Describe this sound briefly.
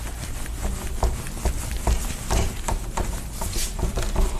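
Whiteboard eraser being scrubbed across a whiteboard in quick, irregular strokes, with a few louder knocks among them.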